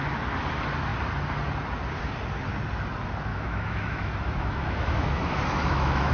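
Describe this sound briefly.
Freeway traffic.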